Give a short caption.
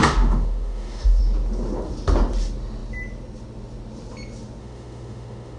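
A metal cookie sheet is pulled off the oven rack and the oven door is shut: a handful of clanks and knocks.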